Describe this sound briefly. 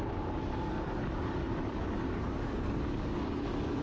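Sodi SR5 rental go-kart engine heard onboard at racing speed, its pitch rising and falling again and again as the kart lifts off and accelerates through the corners.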